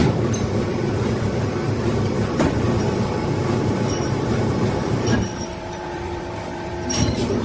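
Thread-rolling machine running as a steel rod is fed between its roller dies: a steady heavy mechanical rumble with occasional metal clinks. About two-thirds of the way through the rumble drops to a quieter steady hum, and a metal clank sounds near the end.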